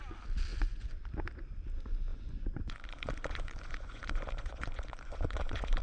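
Wind rumbling on a pole-held action camera's microphone during a fast descent through deep powder snow. From about two and a half seconds in, a dense crackling of powder spraying against the camera and rider.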